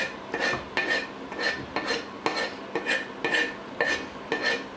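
Wooden chopping board knocked repeatedly against the rim of a stainless steel cooking pot, about two to three knocks a second, each with a short metallic ring, to shake chopped coriander off into the pot.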